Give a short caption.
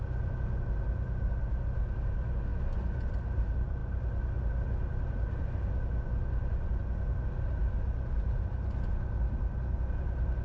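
Semi-truck driving at a steady speed: a constant low engine and road rumble heard inside the cab, with a thin steady whine above it.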